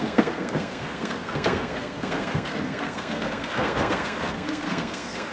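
Many irregular footsteps and knocks of people stepping up onto and walking along portable stage choir risers, with shuffling between them.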